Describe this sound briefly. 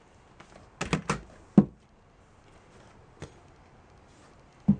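Irregular clicks, taps and knocks as an upholstered mini bike seat and its metal mounting bracket are handled and turned over on a wooden workbench.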